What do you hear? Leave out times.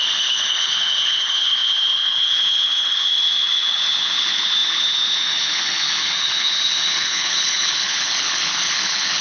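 Westland Wasp helicopter's Rolls-Royce Nimbus turboshaft engine starting up. Its turbine whine rises steadily in pitch and grows louder as the engine spools up.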